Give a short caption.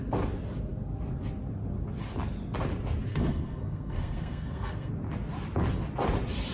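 Bare feet thudding on a boxing-ring canvas during shadowboxing footwork and teep kicks: a few separate thumps.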